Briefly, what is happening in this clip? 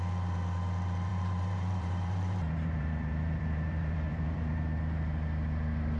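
Tractor engine running steadily at working speed, heard close up from an Oliver 1650 pulling a hay rake. The engine note changes abruptly several times.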